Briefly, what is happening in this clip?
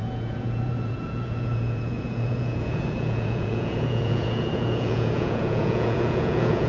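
New York City subway train running in an underground station: steady rumble and low hum.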